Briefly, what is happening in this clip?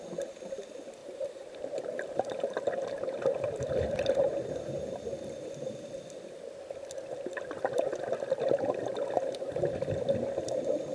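Scuba diver breathing through a regulator underwater.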